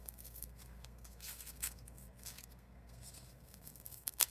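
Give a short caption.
Starch packing peanuts being torn, pinched and squeezed by hand, giving irregular soft crackly tearing noises over a steady low hum.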